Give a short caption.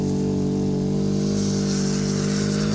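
Can-Am Maverick X3 turbo side-by-side on snow tracks running at high, steady revs as it ploughs through deep powder.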